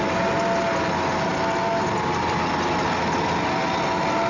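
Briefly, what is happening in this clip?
Kubota DC-105X combine harvester's diesel engine running steadily under load as the tracked machine works to climb out of deep mud, its pitch wavering slightly up and down.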